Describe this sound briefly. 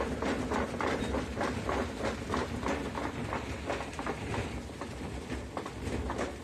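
Electrolux LAI17 17 kg top-load washing machine spinning an unbalanced load.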